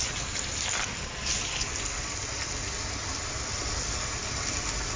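Moong dal and potato bonda balls deep-frying in hot oil, sizzling and bubbling steadily, with a few louder flares of sizzle in the first two seconds.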